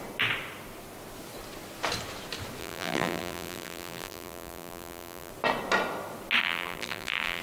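Sharp clicks of snooker balls and cue during play: the cue tip striking the cue ball, the cue ball knocking the blue into a pocket, then a further run of clicks later on.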